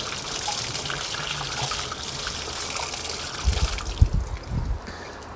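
Water trickling and splashing in a sink as a potted orchid is washed and left to drain, tapering off over the last couple of seconds.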